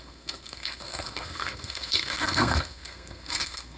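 Clear plastic protective film being peeled back and crinkled on a diamond painting canvas: a run of small crackles and rustles, loudest a little past the middle.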